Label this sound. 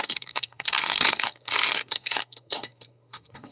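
card pack wrapper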